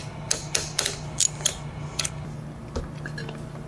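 Sharp metal clicks and clinks, about nine of them at uneven intervals over the first two seconds, as the 7/16 bolts holding a vacuum pump's cartridge are worked loose and handled.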